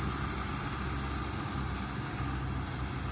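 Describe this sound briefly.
Kubota tractors' diesel engines running steadily as they pull rotary tillers through a wet rice paddy: a low, even rumble.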